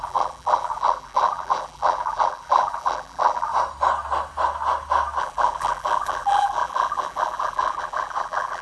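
Recorded steam-engine chuffing of a Peckett saddle tank (Digitrains ZS035A sound file) played by a Zimo MX648R decoder through a small 20 mm speaker in an O gauge model locomotive. It beats in a steady rhythm of about three chuffs a second, with a low hum underneath.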